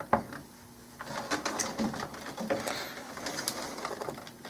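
Light clicks and scrapes of a 12 V sealed lead-acid battery and its wire connectors being handled inside an APC RBC43 machined-aluminium battery cartridge.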